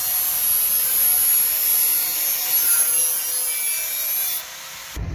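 Angle grinder with a sanding disc grinding the steel edge of a shovel blade: a steady abrasive hiss over a thin, high motor whine. It stops about four and a half seconds in.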